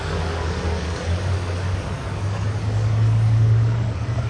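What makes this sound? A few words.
engine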